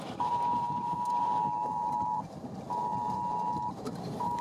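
Mobile phone's Wireless Emergency Alert tone: a harsh two-pitch tone sounding once long and twice short with brief gaps, over vehicle and wind noise.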